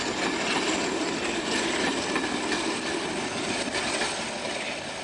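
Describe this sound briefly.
Class 47 diesel locomotive working hard as it hauls passenger coaches away, its Sulzer V12 engine and the train's running noise steady, with a high whine slowly rising in pitch.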